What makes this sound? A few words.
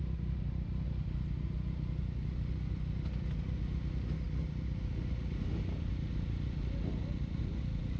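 motorcycle engine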